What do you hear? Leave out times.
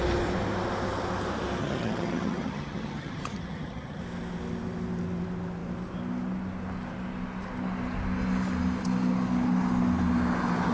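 Road traffic.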